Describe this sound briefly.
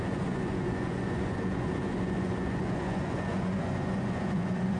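Refrigeration condensing unit running: the 20 HP Copeland compressor and condenser fan make a loud, steady hum with a steady whine over it. The compressor is on a test run with fresh POE oil after conversion from R22 to R407C, run to see whether its oil returns to the crankcase.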